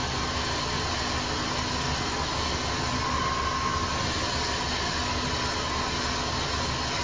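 Handheld hair dryer blowing steadily while drying short, damp hair, an even rush of air with a faint steady whine from its motor.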